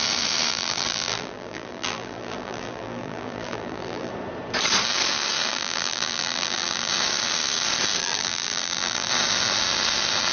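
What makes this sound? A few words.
welder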